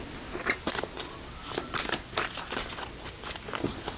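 A deck of tarot cards being handled in the hands: faint, irregular light clicks and taps of the card edges as the deck is squared and readied for shuffling.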